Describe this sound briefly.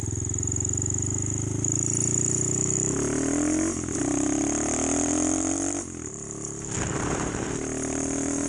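Honda Monkey's small single-cylinder four-stroke engine under way.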